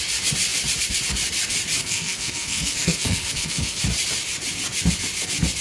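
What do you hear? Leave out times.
Hand sanding: sandpaper on a hand sanding block rubbed in back-and-forth strokes over the wood of a side table, a steady scratchy hiss with occasional light knocks of the block against the wood.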